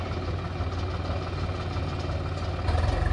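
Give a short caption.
A farm tractor's diesel engine running close by as it tows a tipping trailer through mud.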